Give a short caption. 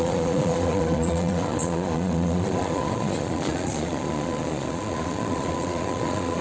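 Hong Kong Light Rail car running between stops, heard from inside the car: a steady running rumble with a thin steady whine.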